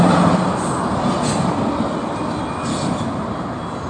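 CSX double-stack intermodal well cars rolling past on the rails, a steady rumbling clatter with a few brief high wheel squeals, fading as the train moves away.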